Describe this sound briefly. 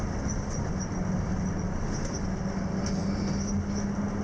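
Steady engine drone and road rumble inside the cabin of an intercity coach bus driving at speed, with a low hum.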